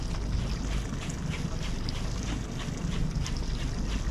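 Wind buffeting the microphone aboard a small boat at sea, a steady low rumble, with a run of light ticks about three a second.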